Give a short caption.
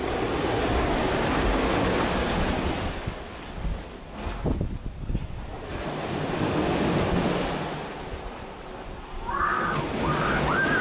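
Small waves breaking and washing up the sand close by.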